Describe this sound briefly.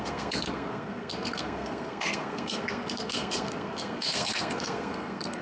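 Computer keyboard being typed on: faint, irregular key clicks.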